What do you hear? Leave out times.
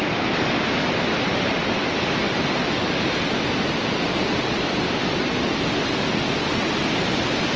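Merced River whitewater rushing over granite and pouring over the brink of Nevada Fall: a steady, loud rush of water.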